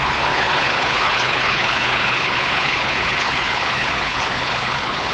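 Volvo B5LH hybrid bus pulling away from a stop and driving off, its drivetrain hum and tyre noise swelling as it passes about one and a half seconds in, then easing as it moves away, over a steady hiss of road traffic.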